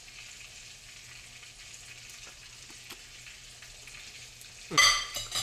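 Applesauce being spooned into a quarter-cup measuring cup: a faint steady hiss with a few soft clicks. About four and a half seconds in comes one brief, loud, pitched sound.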